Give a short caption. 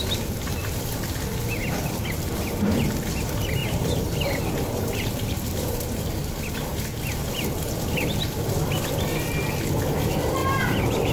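A brood of ducklings peeping, many short high cheeps overlapping.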